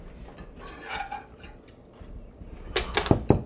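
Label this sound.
knocks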